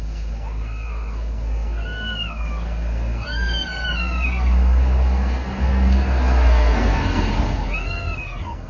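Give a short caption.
A cat meowing over and over.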